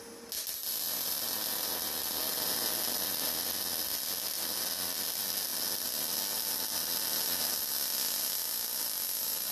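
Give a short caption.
Wire-feed welding arc on steel plate.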